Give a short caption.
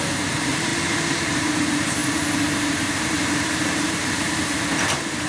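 Komatsu PC200 excavator's diesel engine running steadily under working load as the boom and arm move.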